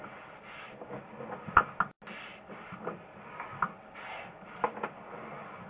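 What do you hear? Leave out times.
Sewer inspection camera's push cable being pulled back through the pipe: irregular clicks and knocks over a steady rubbing noise.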